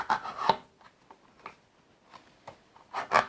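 Hard plastic parts rubbing and clicking as a Han Solo action figure is worked into the round chamber of a Hasbro Carbon-Freezing Chamber playset, in two short rasping bursts about three seconds apart.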